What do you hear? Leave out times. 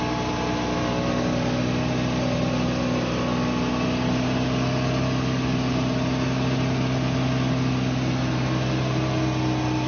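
Old rubber-tired log skidder's diesel engine running steadily, heard from inside its open cab.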